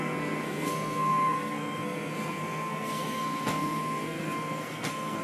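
Automatic car wash working over a car, heard from inside the car: hanging cloth strips swishing and slapping across the body over steady machinery noise with a high whine. There are a few sharper knocks.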